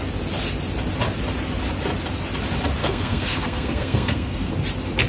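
Whiteboard eraser wiping the board clean in repeated strokes, each a short soft swish, over a steady low hum.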